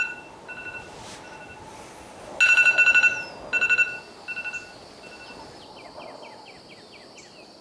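iPhone alarm tone going off: groups of high two-note beeps, the loudest group about two seconds in, each followed by fainter repeats that die away. Later comes a run of short, high, falling chirps.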